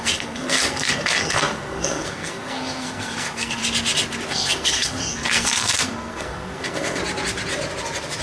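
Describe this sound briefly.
Paintbrush bristles scratching and dabbing paint onto a board in short, faint bursts of quick strokes, coming several times.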